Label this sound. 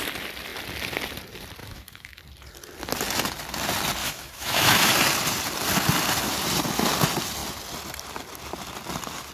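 dry leaves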